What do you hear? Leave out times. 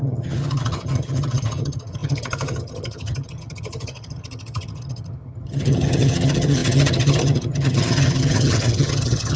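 Wood lathe running with a steady motor hum while a gouge cuts into a spinning almond tree root ball, giving a loud, rough cutting noise in stretches with two short breaks as the tool comes off the wood.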